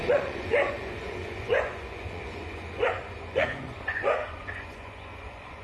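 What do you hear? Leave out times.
An electric local train pulls away.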